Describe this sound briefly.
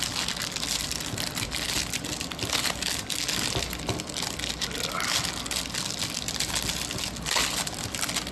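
Crinkling and crackling of plastic wrapping on a Topps trading-card hanger box as it is torn open and handled.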